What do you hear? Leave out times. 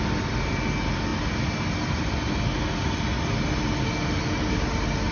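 Extrusion coating line for paper running.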